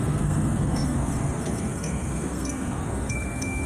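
Glass fūrin wind bells ringing lightly in the breeze, thin clear tones sounding on and off. A steady low rumble runs underneath.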